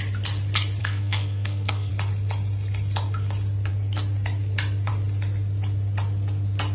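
Steady low hum of a jetted bathtub's pump running, with an irregular crackle of sharp clicks several times a second from the churning, popping foam.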